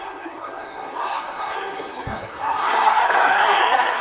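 Amateur boxing bout heard from ringside: hall ambience with a dull thud a little over two seconds in, then loud shouting voices from around the ring for the last second or so.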